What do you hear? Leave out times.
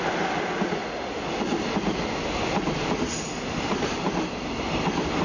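JR Freight EF66 electric locomotive hauling a container freight train through a station without stopping.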